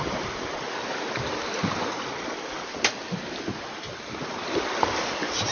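Water lapping around a small fishing boat at sea with light wind on the microphone, broken by a few faint clicks and knocks, the sharpest about three seconds in.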